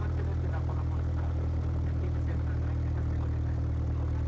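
Cessna 172's piston engine and propeller running loud and steady.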